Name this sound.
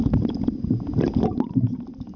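water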